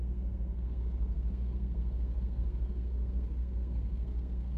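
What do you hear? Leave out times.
Semi truck's diesel engine idling: a steady low rumble that does not change.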